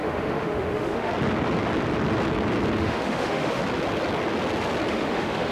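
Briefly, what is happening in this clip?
A boat's engine running steadily under way, with wind buffeting the microphone and water rushing past.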